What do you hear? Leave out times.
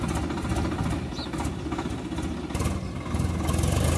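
Swaraj 855 tractor's three-cylinder diesel engine running as it drives through a shallow river, water churning around its wheels.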